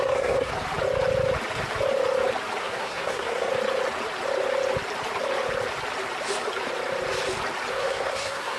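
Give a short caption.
Small waterfall splashing into a pool, with the creek running.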